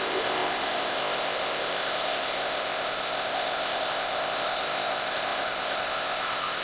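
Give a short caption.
Electric bench saw with a circular blade running steadily while it cuts through a large horse conch shell, a continuous high-pitched grinding hiss.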